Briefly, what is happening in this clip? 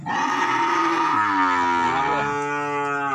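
Cattle mooing.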